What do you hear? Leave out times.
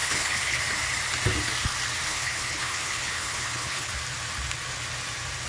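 Hot water sizzling and steaming in a pan of diced raw banana, a steady hiss that slowly dies down.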